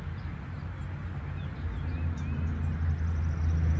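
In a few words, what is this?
disc golf basket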